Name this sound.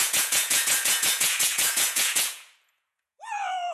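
rifle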